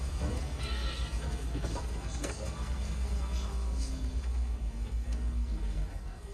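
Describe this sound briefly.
Autosan Sancity M12LF city bus heard from the driver's cab: the engine pulls and rises in pitch as the bus accelerates.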